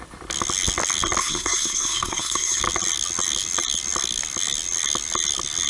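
Water sloshing and knocking close to the camera in a run of irregular sharp knocks. A steady, pulsing high-pitched buzz starts about half a second in.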